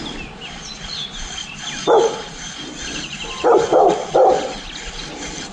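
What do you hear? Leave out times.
A dog barking in short, separate barks, some single and some in quick runs of two or three, about nine in all, spaced unevenly.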